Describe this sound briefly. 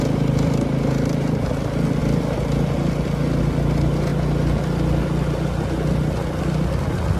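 Motorbike engine running steadily under load while climbing a steep mountain-pass grade in third gear.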